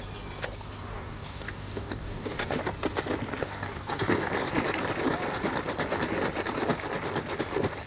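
Milky liquid sloshing inside a capped plastic milk jug shaken hard by hand to mix it, a fast, busy churning that grows louder about two and a half seconds in. A sharp click comes right at the start.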